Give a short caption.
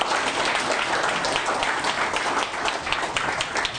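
Audience applauding.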